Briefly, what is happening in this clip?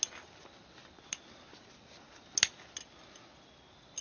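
Metal climbing hardware being handled: carabiners and gear clicking and clinking together in scattered sharp clicks.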